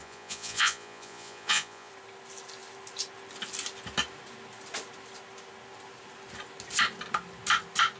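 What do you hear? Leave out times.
Kitchen knife chopping on a wooden cutting board: a quick run of knocks through green bell pepper, a few scattered cuts.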